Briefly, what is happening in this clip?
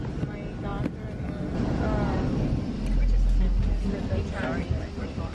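Airliner cabin noise on the ground: a steady low hum of the running engines.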